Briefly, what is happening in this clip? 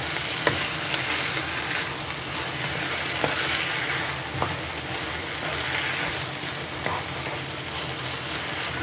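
Chicken, onion and baby corn sizzling steadily in a frying pan as they are stir-fried with a wooden spatula, with small scrapes and taps of the spatula against the pan.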